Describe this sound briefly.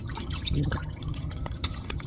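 Clinks, taps and rubbing as a small trout on a Rooster Tail spinner is swung out of the water and handled on the bank.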